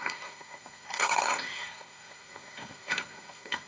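A few light clicks and one brief clatter about a second in: makeup products and tools being picked up and handled.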